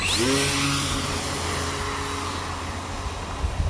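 Front-mounted electric motor and propeller of an EasyStar RC glider spooling up, its whine rising briefly in pitch, then running steadily as the glider climbs away and slowly getting quieter.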